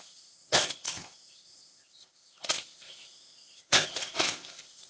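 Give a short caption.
Repeated strikes of a dodos, a chisel blade on a long pole, chopping into oil palm frond bases, with cracking and rustling as the fronds split and fall.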